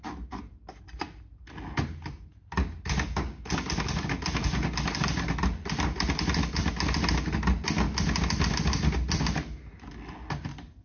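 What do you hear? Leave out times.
Olivetti Lettera 22 manual portable typewriter being typed on: fast runs of sharp key-and-typebar strikes against the platen, broken by two short pauses, ending in a few scattered clicks.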